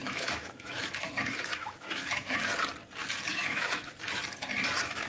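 Steel ladle stirring a runny apple halwa mixture in an iron kadai, sloshing and scraping against the pan in strokes about once a second.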